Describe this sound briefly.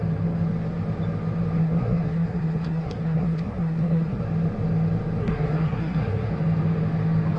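John Deere tractor's engine running steadily, heard from inside the cab.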